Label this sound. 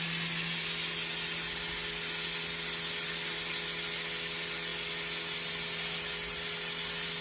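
CNC mill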